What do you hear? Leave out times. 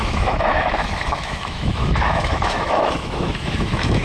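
Wind buffeting the microphone and a downhill mountain bike rattling over rough trail at speed.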